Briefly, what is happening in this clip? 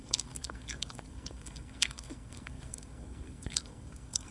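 Close-miked chewing of sour gummy worms.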